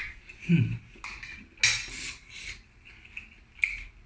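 Eating a seafood boil by hand: shellfish shells cracking and being pulled apart, a string of sharp, irregular crackles and clicks.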